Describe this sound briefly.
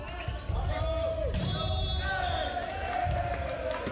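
Echoing gym sound at a volleyball match: players and spectators talking and calling out, with a volleyball bouncing on the hardwood court and scattered sharp knocks, plus a few high squeals.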